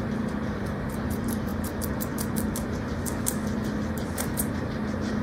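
Guinea pig chewing food: a run of small crisp crunches, about five a second, with a short pause, stopping a little past the middle.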